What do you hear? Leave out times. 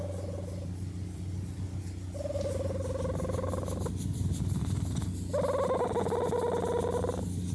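A domestic cat purring steadily while being stroked.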